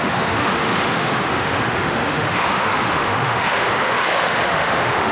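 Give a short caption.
Steady rushing background noise of an indoor ice rink during a hockey game, with a few faint clicks from play on the ice.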